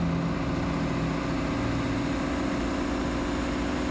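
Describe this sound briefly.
Subaru Forester's 2.0-litre flat-four engine running steadily at idle, heard close up at the front grille.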